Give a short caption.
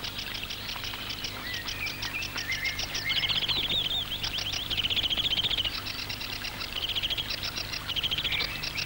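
Small birds singing: repeated fast high trills and warbling phrases.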